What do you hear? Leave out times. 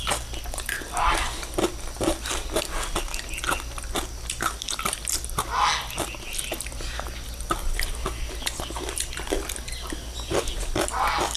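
Close-up crunchy chewing of yogurt mixed with cereal grains and dried fruit, with many sharp clicks and scrapes of plastic spoons stirring in plastic yogurt cups.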